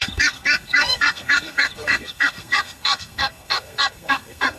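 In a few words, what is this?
goose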